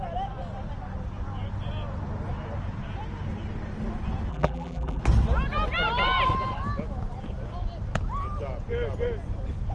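Background voices of a crowd of spectators talking, with a burst of loud, high-pitched shouting about five to seven seconds in. Two sharp knocks cut through, one just before the shouting and one about eight seconds in.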